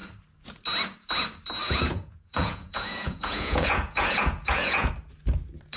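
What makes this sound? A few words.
drill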